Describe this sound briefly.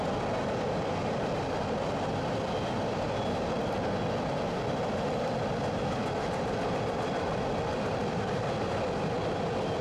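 Freight train of covered hopper cars rolling across a steel girder railway bridge: a steady rumble and clatter of wheels and cars.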